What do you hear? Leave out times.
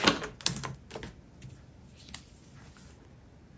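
Paper bills and a binder's cash envelope rustling and crinkling as money is handled and tucked away.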